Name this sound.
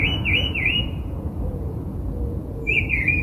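bird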